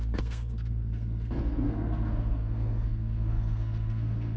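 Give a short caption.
Mother cat purring steadily while her kittens nurse, a continuous low rumble.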